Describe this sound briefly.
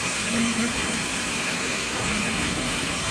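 Service lift in a Vestas V80 wind turbine tower running steadily downward: its electric hoist gives a steady whirring hiss as it travels on its wire rope.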